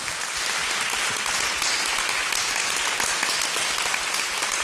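Audience applause: many people clapping together, building up about a second in and holding strong, easing slightly near the end.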